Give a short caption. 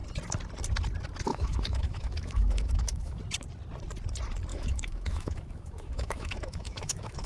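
Close-miked eating of fish biryani by hand: chewing and lip smacking, with frequent short wet mouth clicks and squishes of rice in the fingers.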